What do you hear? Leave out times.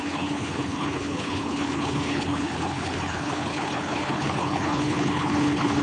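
Tractor diesel engine running steadily while driving a PTO-powered mini round baler as it picks up crop residue, the baler's machinery adding a constant hum.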